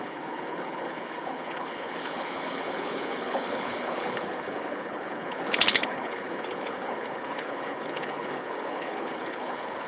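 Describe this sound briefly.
Cab interior of a 1995 Ford Ranger with a swapped-in 2.5-litre four-cylinder engine, the engine pulling steadily at part throttle as the truck gathers speed, over road and tyre noise.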